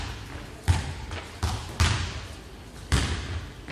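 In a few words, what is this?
basketball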